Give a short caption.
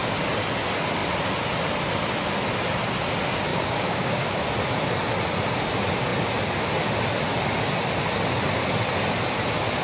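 Water pouring over a low concrete weir, a steady, even rush of falling water.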